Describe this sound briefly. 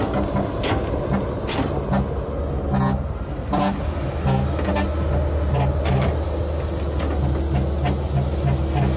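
CAT hydraulic excavator's diesel engine running under load as it digs and loads soil, with scattered knocks and clanks from the bucket and dropping earth.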